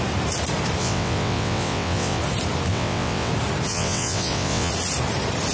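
Footsteps crunching and rustling in dry leaf litter and twigs: several short, scattered crunches, coming more often in the second half.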